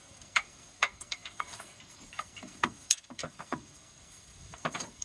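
Irregular metallic clicks and knocks from hand tools and front suspension parts being handled and fitted, with a few louder clanks about three seconds in and again near the end.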